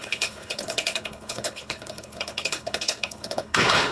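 Wooden spatula chopping and scraping ground turkey in a frying pan, a quick, irregular run of taps and scrapes. Near the end a brief, louder rush of noise.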